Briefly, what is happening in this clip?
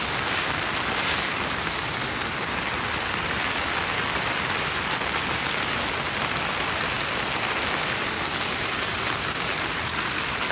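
Steady rain falling, an even hiss of drops.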